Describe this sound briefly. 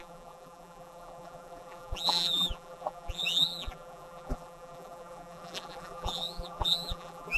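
Ospreys calling at the nest.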